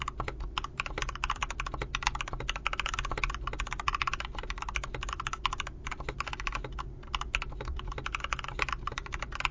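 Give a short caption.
Continuous fast typing on a KBD75 mechanical keyboard fitted with lubed Gateron Red linear switches: a dense stream of keystroke clacks.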